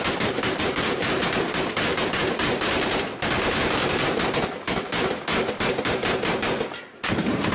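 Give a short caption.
Automatic rifle and machine-gun fire.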